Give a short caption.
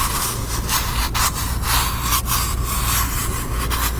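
A scratchy, crackling hiss full of sharp clicks over a low steady hum.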